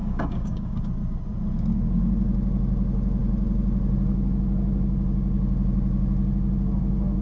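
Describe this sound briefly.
Subaru engine of a drag-racing VW Beetle heard from inside the cabin.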